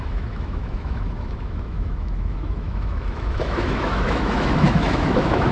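Steady outdoor noise of wind and water by the sea, swelling into a louder rush about three seconds in.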